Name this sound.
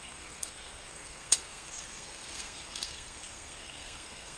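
lighter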